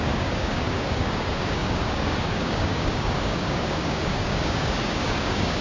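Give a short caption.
Steady, even rush of water from a mountain waterfall and its stream.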